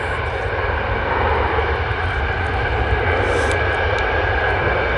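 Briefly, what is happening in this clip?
Antonov An-124's four D-18T turbofan engines running at taxi power as the freighter taxis: a steady whine over a deep rumble.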